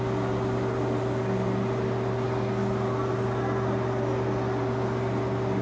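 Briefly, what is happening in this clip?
Steady machine hum of paint-booth spraying equipment running: a constant low drone with a fixed higher tone above it and an even airy hiss, unchanging throughout.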